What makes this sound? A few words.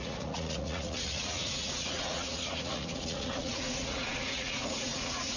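air blow gun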